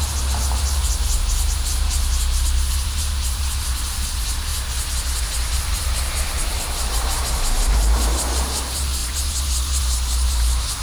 永安村, Luye Township - Cicadas sound
Cicadas sound, Birdsong, Traffic Sound